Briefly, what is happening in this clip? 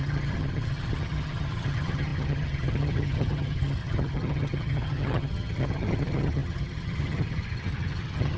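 Harley-Davidson Low Rider S V-twin running steadily under way on a dirt road, mixed with wind rumble on the microphone.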